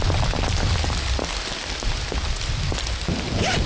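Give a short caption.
Heavy rain falling on a surface, with many close drops ticking sharply.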